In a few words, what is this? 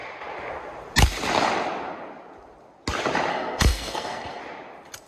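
shotgun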